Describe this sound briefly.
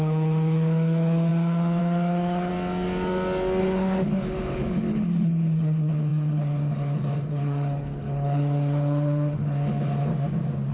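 Race car engine heard from inside the stripped cockpit under hard driving. Its pitch climbs steadily under acceleration and drops back several times.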